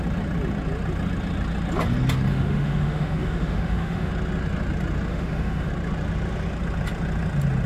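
Off-road vehicle's engine running steadily at low revs, with a couple of sharp clicks about two seconds in.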